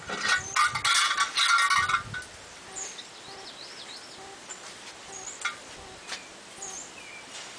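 Carolina wren at a wooden nest box giving a loud, harsh rapid chatter for about two seconds near the start, followed by a few faint high chirps.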